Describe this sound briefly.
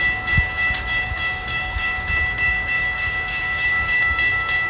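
Freight train of covered hopper cars rolling past close by.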